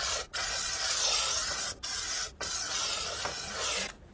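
Kärcher SC2 steam cleaner's detail nozzle hissing out a jet of steam on its low setting. The hiss breaks off briefly three times and stops shortly before the end.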